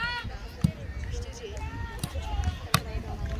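A football kicked twice, two sharp thuds about two seconds apart, the second the louder. Young players' voices call out around them.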